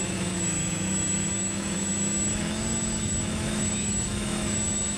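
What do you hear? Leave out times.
Multirotor drone's propellers and motors running in flight: a steady, loud buzzing hum whose pitch wavers slightly as the motor speeds change, with a thin high whine.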